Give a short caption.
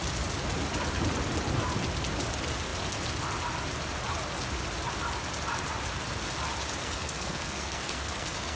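Steady rain pouring onto tree foliage during a thunderstorm, an even hiss of drops on leaves.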